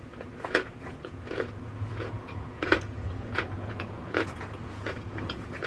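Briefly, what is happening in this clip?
Hard cornstarch chunks being bitten and chewed.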